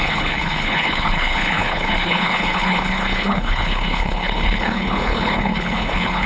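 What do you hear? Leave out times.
Shifter kart's two-stroke engine at full racing pace, its pitch stepping up and down repeatedly as it shifts gears, brakes and accelerates. Heavy wind and road noise on the onboard microphone.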